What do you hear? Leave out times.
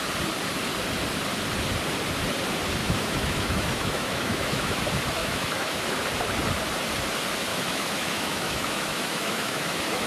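Steady rushing and splashing of a waterfall pouring down a rock face into a shallow pool.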